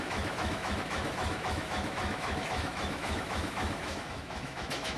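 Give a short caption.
Sawmill's engine running steadily at idle with a fast, even low pulsing.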